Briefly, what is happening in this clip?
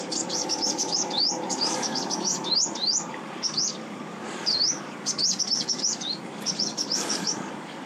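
Olive-backed sunbird singing.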